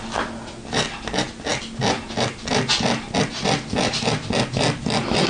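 Scalpel blade scratching short scoring cuts into a creased diamond-painting canvas: a string of quick scratches, scattered at first, then settling to about four a second.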